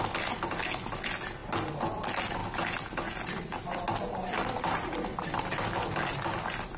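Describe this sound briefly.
Silicone spatula stirring a thickening semolina and apple mixture in a nonstick pan: faint, irregular soft knocks, scrapes and plops as the spatula works through the bubbling mass.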